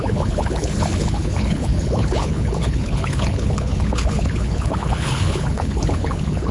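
Rain falling on a pond, with a crowd of koi splashing and slurping at the surface, making many small irregular plops and drips over a steady wash.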